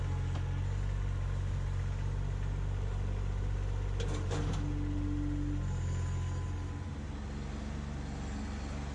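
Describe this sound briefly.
Kubota B2601 compact tractor's three-cylinder diesel engine running steadily as the tractor digs with its front-loader stump bucket, with a few sharp knocks.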